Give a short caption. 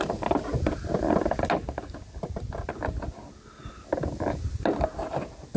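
Hands working behind a BMW E60 trunk-lid handle trim to unclip it: irregular rustling and handling noise with scattered sharp plastic clicks and knocks.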